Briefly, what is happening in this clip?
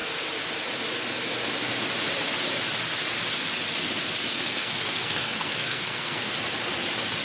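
N scale model trains running on the layout: a steady rush of small metal wheels rolling on the rails over a low motor hum.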